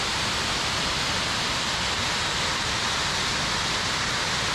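Kamieńczyk Waterfall in spate after overnight rain: a loud, steady rush of falling water.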